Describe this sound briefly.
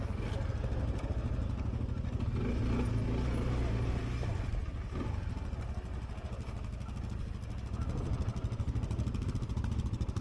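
Loncin XWolf 300 ATV engine running while riding.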